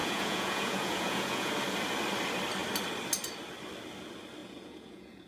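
Electric heat gun blowing with a steady hiss, heating the Loctite-coated clutch hub nut. About three seconds in there are a couple of sharp clicks, and the blower then winds down slowly.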